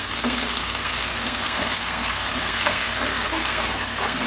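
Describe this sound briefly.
Roasted peanuts and green onion sizzling in a soy sauce glaze in a frying pan, stirred with wooden spatulas, with scattered small clicks of peanuts and wood against the pan.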